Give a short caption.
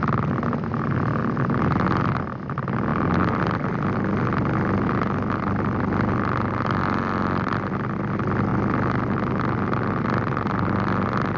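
Vehicle engine running steadily at low speed as it drives through street floodwater.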